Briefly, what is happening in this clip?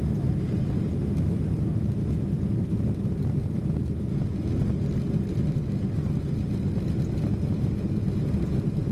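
Cabin noise of a Boeing 747-400 on its takeoff roll: its Pratt & Whitney PW4056 engines at takeoff thrust, heard as a loud, steady low rumble.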